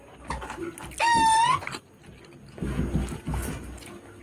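A domestic animal's short, high, wavering cry, once, a little over a second in. Around it are faint, soft sounds of food being eaten by hand.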